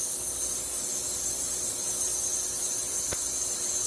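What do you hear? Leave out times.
Wire EDM machine cutting: a steady high hiss from the sparking wire and its water flush over a steady electrical hum.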